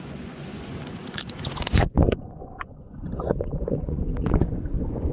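Lake water lapping and splashing as a camera is dipped into it. About one and a half seconds in, the sound turns suddenly muffled as the camera goes under: a low underwater rumble with scattered clicks and knocks.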